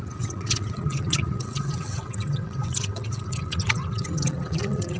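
Water dripping and splashing lightly in the bottom of a small fishing boat's hull, a string of irregular small drips and ticks over a steady low hum.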